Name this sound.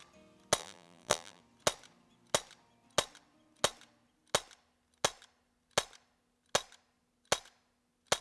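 BB pistol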